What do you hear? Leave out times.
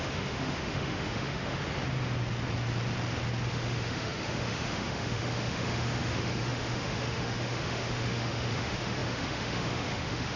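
Steady rush of wind over a wing-mounted camera on an XtremeAir XA42 aerobatic plane in flight, with the low drone of its Lycoming 580 engine and propeller underneath.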